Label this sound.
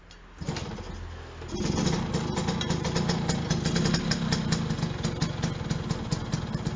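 motorcycle engine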